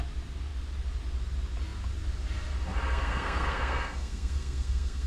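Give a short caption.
Ford 5.0L V8 engine of a 2013 F-150 idling steadily, a low rumble heard from inside the cab.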